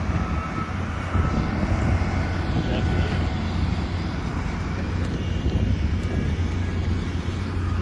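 Steady low engine rumble of construction machinery running on the site.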